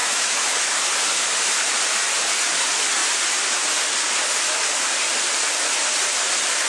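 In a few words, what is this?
water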